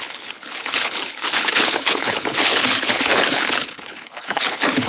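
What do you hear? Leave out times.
Paper crumpling and rustling as a hand rummages through a pile of crumpled papers and torn photographs.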